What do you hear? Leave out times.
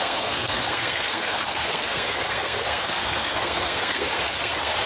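Water streaming and dripping down through tree roots into a flooded earthen hollow, splashing on rubber waders and into muddy water below.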